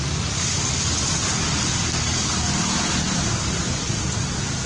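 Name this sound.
ambient noise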